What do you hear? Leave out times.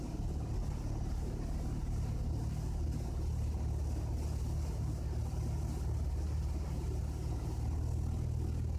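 Ski boat engine running hard under the load of towing two riders, with the steady rush of wind and churning wake.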